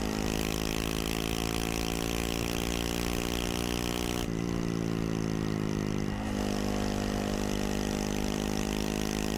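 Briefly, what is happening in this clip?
Honda Monkey 125's single-cylinder engine running on the move.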